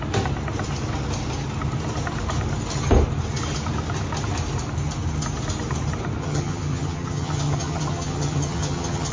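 Steady low drone of a commercial kitchen's extraction hood and machinery, with light clicks of a whisk against a metal bowl and a single louder knock about three seconds in.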